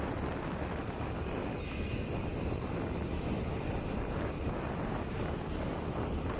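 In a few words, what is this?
motorcycle wind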